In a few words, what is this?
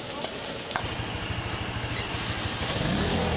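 engine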